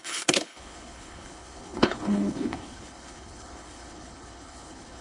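Record turntable: a loud sharp click about half a second in as the stylus comes down, then a steady low hum and surface noise from the stylus riding in the record's groove. About a second and a half later there is a second sharp click followed by a few short low notes.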